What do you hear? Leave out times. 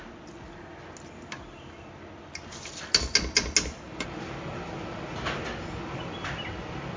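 Soaked rice being scooped out of a steel bowl of water and tipped into boiling stock in an aluminium pressure cooker: water sloshing and splashing.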